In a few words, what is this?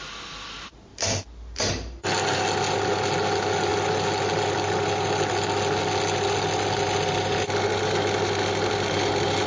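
drill press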